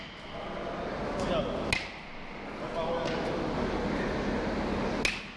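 Louisville Slugger Select PWR BBCOR bat hitting pitched baseballs: three sharp hits, just after the start, about one and a half seconds in, and near the end.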